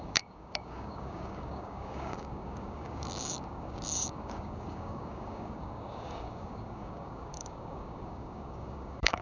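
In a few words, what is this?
fly line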